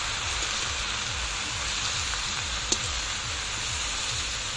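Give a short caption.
Food frying in a hot iron kadhai: steady sizzling.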